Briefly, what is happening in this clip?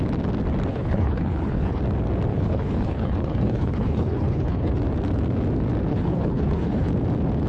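Airbus AS350 B3 Esquilo helicopter in flight: steady noise of its single turboshaft engine and rotors.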